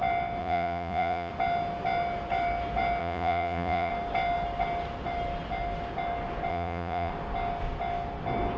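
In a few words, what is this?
level crossing alarm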